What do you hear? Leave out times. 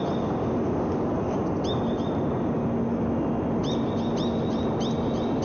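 Small birds calling in quick runs of short, high, falling chirps, repeated through the whole stretch, over a steady rushing background noise and a low hum that fades in and out.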